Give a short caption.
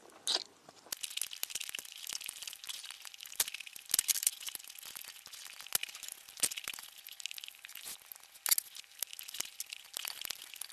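Close-miked eating by hand, rice and chicken.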